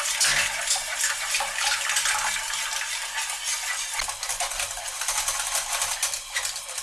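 Wire whisk clicking and scraping quickly against a stainless steel saucepan while whisking milk and egg into a thickening pastry cream. The whisking stops abruptly about seven seconds in.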